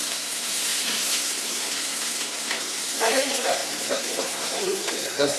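Cubed eggplant sizzling in oil in a frying pan, stirred with a wooden spatula; a steady hiss throughout.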